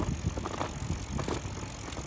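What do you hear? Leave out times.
Bicycle towing a dog trailer along a path, with wind rumbling on the phone's microphone and scattered clicks and knocks from the bike and trailer.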